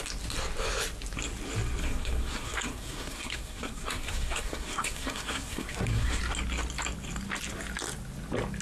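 Close-miked chewing of a bacon cheeseburger: a bite at the start, then moist chewing clicks and smacks. There is a soft low thump about five and a half seconds in as a glass of water is picked up, and a sip of water near the end.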